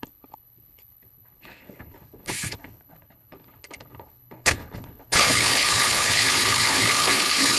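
Pneumatic air ratchet backing out the two bolts that hold the steering column up under the dash of a 1976 Ford Bronco. A short burst about two seconds in and scattered clicks of the tool on the bolts, then a long steady run with a high whine from about five seconds in.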